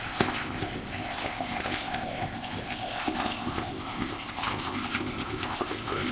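Running water trickling and splashing steadily.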